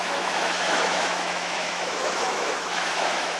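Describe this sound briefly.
Small waves washing against the shore, a steady rushing noise, with a steady low hum underneath.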